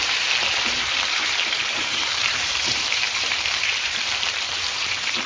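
Mustard oil sizzling steadily in a stainless steel pan as fried baby potatoes and small onions are stirred together with freshly fried cumin and nigella seeds using a wooden spatula.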